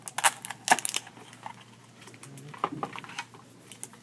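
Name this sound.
card wrapper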